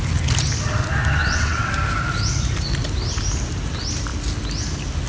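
Outdoor ambience: a high-pitched rising chirp repeating a little more than once a second over a steady low rumble, with a faint drawn-out squeal about half a second in.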